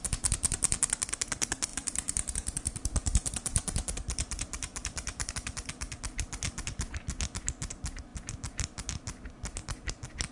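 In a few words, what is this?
finger tapping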